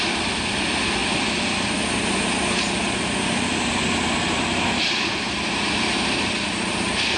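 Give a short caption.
Plasser & Theurer 09-3X tamping machine working the track: a loud, steady machine drone.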